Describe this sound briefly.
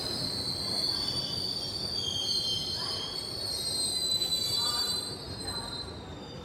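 Indian Railways passenger coaches rolling slowly past on an arriving train, their wheels squealing as the train brakes.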